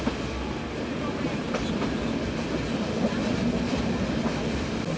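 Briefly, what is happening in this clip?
Flåm Railway passenger train running along the mountain line, heard from one of its coaches: a steady rumble of wheels on rail.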